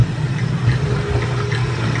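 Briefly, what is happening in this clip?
OO gauge model locomotive running along the track.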